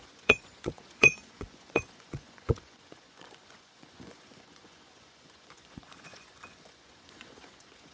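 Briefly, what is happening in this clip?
Walnut kernels being crushed in a brass mortar with a pestle: irregular knocks that ring metallically off the mortar, with softer crunching and grinding between the blows.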